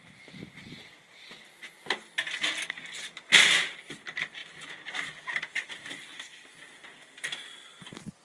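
A front door being opened and walked through: a run of clicks and knocks from the latch and door handling, with the loudest sound a brief rushing scrape about three and a half seconds in as the door swings open.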